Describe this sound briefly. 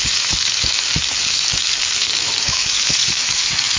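Conecuh smoked sausage links frying in a cast iron skillet: a steady sizzle with many small crackling pops.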